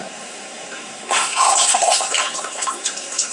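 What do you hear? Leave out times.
Water from a running bathroom sink tap splashing over a handheld Bluetooth speaker.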